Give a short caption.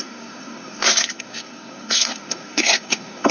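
Cardboard trading cards snapping against each other as they are moved one at a time from the front of the pack to the back.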